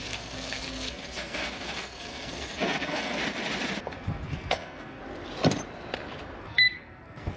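Water spraying from a garden hose onto the alarm lock and chain as a test of its IP55 water resistance, a steady hiss that cuts off about four seconds in. Then a few clicks and knocks as the wet lock is handled, and a brief high beep near the end.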